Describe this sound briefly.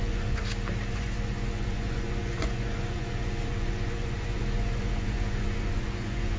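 Steady low electrical hum with a constant hiss, as from a fan or appliance motor.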